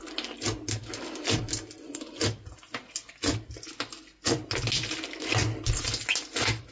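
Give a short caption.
Hands squeezing, kneading and stretching a large crunchy slime mixed with beads and clay bits: wet squishing broken by many sharp pops and crackles.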